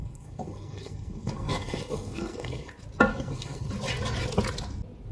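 Wooden spatula stirring thick chicken curry in a metal pressure cooker pot, faint and wet, with one sharp knock about two and a half seconds in.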